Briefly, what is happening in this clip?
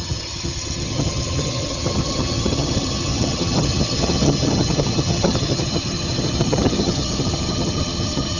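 Heavy wind buffeting on the microphone, a steady low rumble full of gusts, with a faint thin whine underneath that rises slowly in pitch.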